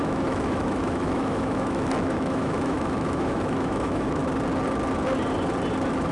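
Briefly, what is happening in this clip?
Patrol car cruising flat out at about 130 mph, heard from inside the cabin: a loud, steady drone of engine, tyre and wind noise with a constant hum.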